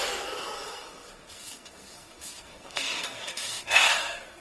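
A man breathing hard against the burn of a hot chili pepper. It opens with a loud hissing exhale through pursed lips that fades over about a second, then comes a sharper breath about two and a half seconds in and a loud hiss through clenched teeth about three and a half seconds in.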